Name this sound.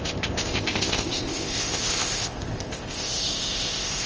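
plastic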